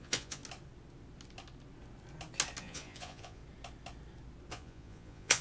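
Dell Studio 1558's plastic screen bezel clicking as its snap clips pop loose one at a time under finger pressure. The clicks come irregularly, with the loudest pair of snaps near the end.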